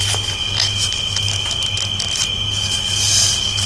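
Folded dollar bill creased flat under fingertips: soft crinkling of the paper with a few small ticks in the first second and a brief rustle near the end. A steady high-pitched whine and a low hum run underneath.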